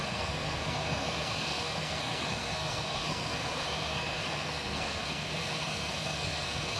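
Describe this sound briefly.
Airbus A320 jet engines running steadily as the airliner taxis close by, with a whine of high, steady tones over the engine noise.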